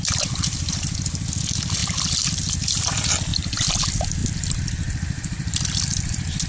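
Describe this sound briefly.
Bare feet and hands working in shallow muddy water: irregular splashes, squelches, trickles and drips, over a steady low rumble.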